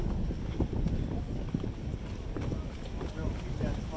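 Outdoor crowd ambience: wind rumbling on the microphone, footsteps on the wooden pier deck, and the indistinct chatter of passers-by.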